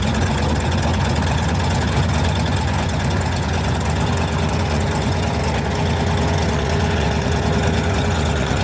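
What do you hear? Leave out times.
Rotec radial aircraft engine idling steadily on the ground, turning a wooden propeller.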